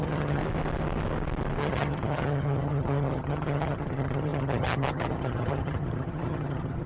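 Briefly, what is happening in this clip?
Sea Pro 9.9 outboard motor running under way, pushing an inflatable boat, its note dropping in steps toward a lower pitch as it slows.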